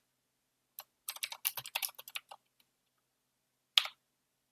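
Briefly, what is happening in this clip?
Computer keyboard typing in two quick bursts.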